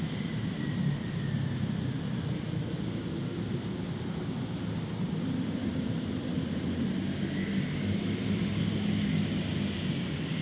Giardino Garibaldi, Palermo - Wildways Residency Walk Score 3
A section of audio was taken at this location in response to an experimental score provided by Sofie Narbed as part of the Wildways: People Place and Time online residency; "Take your attention to the surfaces that surround you, their spread and lines and textures. Mould your body to a surface. You could stand or lie or go upside-down or roll maybe. Try and stay connected with the surface for a few minutes if you can. What are things like from here?". The recording was taken from a position with my back pressed against the bark of a tree and the microphones placed on the bark of the tree at ear height. Ambient recording at this location using a Zoom h5 and a matched pair of Clippy EM272 high sensitivity omni-directional low noise microphone's.